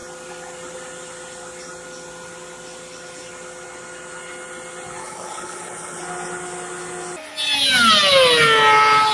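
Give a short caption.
Ridgid benchtop thickness planer running with a steady hum.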